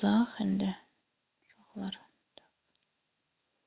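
Speech only: a voice talks for about the first second, then a short quiet murmur about two seconds in, with silence between and after.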